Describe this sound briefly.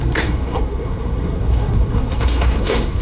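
Hands opening and handling trading-card boxes and packs on a table with a box cutter: scattered light clicks, taps and scrapes of cardboard and plastic.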